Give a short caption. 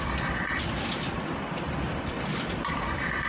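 Kitchen handling sounds: the aluminium foil lining of a metal roasting tray rustling and crinkling as hands rub marinade into a raw chicken.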